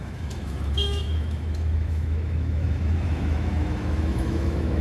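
City street traffic at a busy roundabout: a steady low rumble of passing cars and a truck, with a short high beep about a second in.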